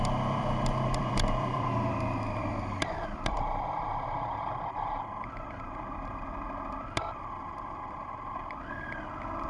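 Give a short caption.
Triumph Street Triple's three-cylinder engine heard from on the bike: steady revs at cruise.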